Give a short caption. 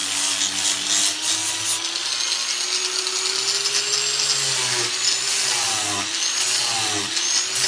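Angle grinder with a sanding disc, its speed set by an inline 240-volt dimmer switch.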